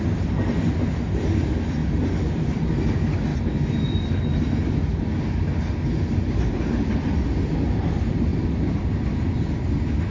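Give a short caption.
Freight cars of a passing train, covered hoppers and open-top hoppers, rolling by: a steady, continuous rumble of steel wheels on the rails.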